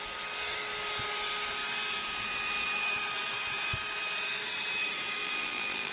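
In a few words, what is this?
vacuum cleaner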